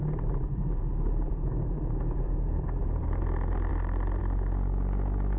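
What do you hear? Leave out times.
Tillotson 225 single-cylinder four-stroke kart engine at racing speed. It is heard from on board.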